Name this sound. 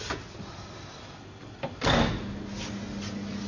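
oven door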